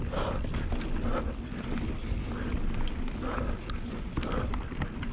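Heavy, labored breathing close to the mic, about one breath a second, from a rider working hard at high altitude. Under it are the low rumble and the occasional sharp clicks and rattles of a Scott Ransom full-suspension mountain bike rolling down a rocky trail.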